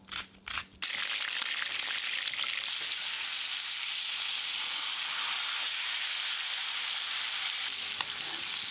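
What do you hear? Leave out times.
Steak frying in hot oil and foaming butter with rosemary and garlic in a cast-iron skillet: a steady loud sizzle.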